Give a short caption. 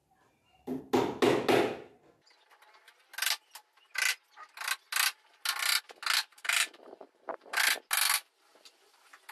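A small hammer driving small nails into thin wooden strips to fix them onto a wooden frame.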